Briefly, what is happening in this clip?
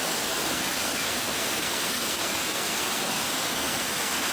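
Rocky stream rushing over boulders and a small drop, a steady, unbroken rush of water.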